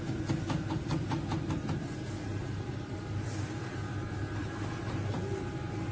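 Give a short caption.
Supermarket background noise.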